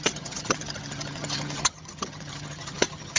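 Small scale-model hit-and-miss engines running: about six sharp, irregular clicks or pops over a steady low hum.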